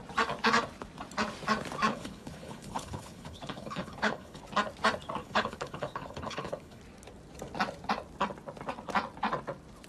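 Several white domestic ducks quacking, a quick run of short repeated calls that stops shortly before the end.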